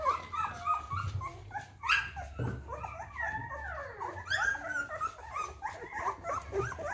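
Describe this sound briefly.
Golden retriever puppies about a week and a half old whining and squeaking: many short, high cries that bend in pitch and overlap without pause.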